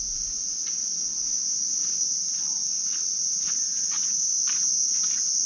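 Steady high-pitched drone of a chorus of insects, with faint footsteps crunching on a sandy, leaf-strewn path at about two steps a second.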